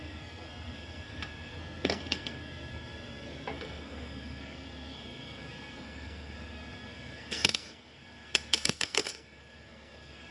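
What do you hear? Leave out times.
Wire-feed (MIG) welder crackling in short trigger bursts as pinholes in a rusted steel fender well are filled.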